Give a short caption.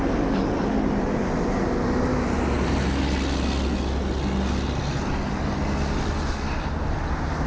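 Interstate traffic passing close by at highway speed: a steady loud rush of tyre and engine noise from cars and trucks going by.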